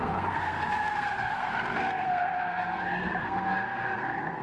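Mercedes-Benz SLS AMG's tyres squealing in a long sideways drift, the squeal wavering in pitch, with its V8 engine running underneath.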